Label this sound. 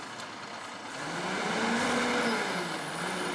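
garbage truck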